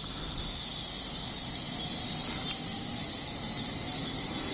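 Steady high-pitched chorus of summer insects, with a faster pulsing insect call higher up from about the middle on and a single faint click near the middle.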